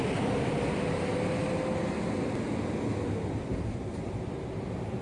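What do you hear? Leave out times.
Mack automated side-loader garbage truck pulling away from the curb.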